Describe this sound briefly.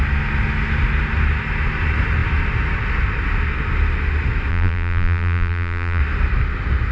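Motorcycle at steady riding speed: heavy wind rush on the microphone and road noise, with the engine's steady drone coming and going underneath.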